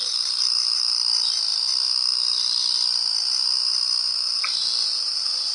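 Crickets trilling in a steady high-pitched chorus, with a fainter, lower pulsing chorus underneath.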